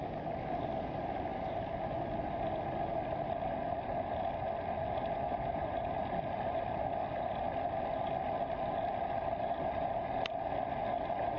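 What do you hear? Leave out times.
Steady wind rush and road noise on the microphone of a camera riding on a moving bicycle in city traffic.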